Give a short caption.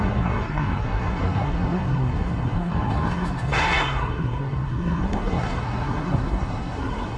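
City street traffic: car engines running and tyres on the road.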